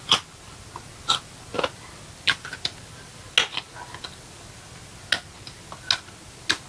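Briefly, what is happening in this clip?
Close-miked crunching and chewing of crisp young green ambarella fruit coated in chili salt: sharp, crisp crunches at irregular intervals throughout.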